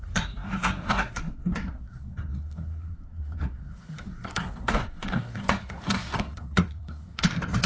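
Irregular knocks and clinks of metal hardware and tools being handled, in clusters, over a steady low hum.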